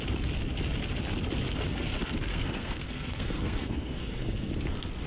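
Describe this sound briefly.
Wind buffeting the microphone while a mountain bike is ridden over a rough dirt trail, with scattered sharp clicks and knocks from the bike over bumps.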